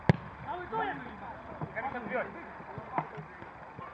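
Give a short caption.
A football kicked on a grass pitch several times, with sharp thuds.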